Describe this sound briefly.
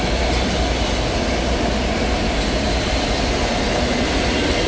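Freight train of autorack cars rolling past: steady rumble and clatter of steel wheels on the rails.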